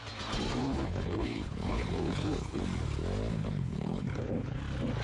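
Enduro dirt-bike engines revving hard as riders work the throttle over rough ground, the pitch swooping up and down again and again.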